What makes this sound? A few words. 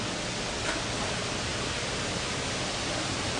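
noise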